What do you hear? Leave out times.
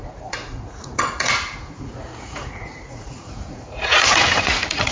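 Training longswords clacking against each other: a few single knocks early.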